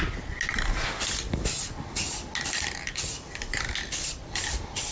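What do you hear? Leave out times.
Aerosol can of Rust-Oleum metallic aluminum spray paint hissing in many short bursts, one after another, as it is sprayed onto metal wheel hubs.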